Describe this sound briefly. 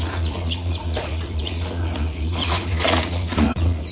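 Mini quails softly peeping in short chirps, with a few brief rustles in the husk bedding over a steady low hum.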